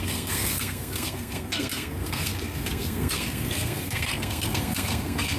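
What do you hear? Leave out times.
A long-handled metal spatula scrapes and clanks against a large steel wok as yellow noodles and greens are stir-fried, with a steady sizzle underneath.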